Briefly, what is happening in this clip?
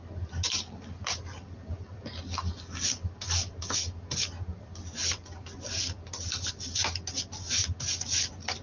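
Round ink blending brush rubbed in short, uneven scratchy strokes on cardstock and dabbed on an ink pad, with a couple of sharper taps.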